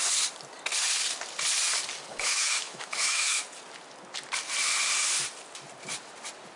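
Stiff-bristled broom sweeping paving slabs: about six rough swishing strokes roughly a second apart, the longest about halfway through, then a few lighter short scrapes near the end.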